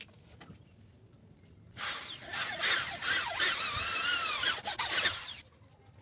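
A woodworking tool cutting into wood for nearly four seconds, starting about one and a half seconds in, with a squealing tone that wavers up and down.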